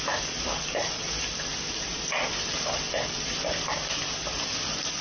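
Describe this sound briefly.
Chopped shallots, garlic, ginger, green chillies and curry leaves sizzling in hot coconut oil in a clay pot, with the steady hiss broken by irregular scrapes and taps of a wooden spatula stirring them against the pot.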